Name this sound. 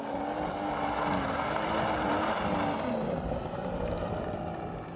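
car exhaust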